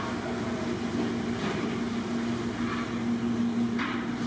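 A steady mechanical drone with a constant low hum, with two brief knocks near the end.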